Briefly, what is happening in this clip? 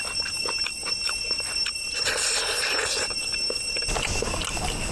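Whole boiled chicken being pulled apart by hand on a metal plate: wet tearing and crackling of skin and flesh, with many small clicks and squelches that come in bursts.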